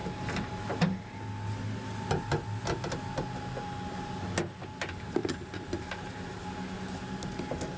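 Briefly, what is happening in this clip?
Scattered clicks and knocks of a metal pry tool and hands working at plastic trim along the windshield edge, over a steady background hum with a faint high tone.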